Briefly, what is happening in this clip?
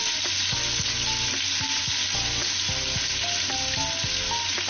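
Boiled potato pieces with turmeric and salt sizzling in hot oil in a nonstick frying pan.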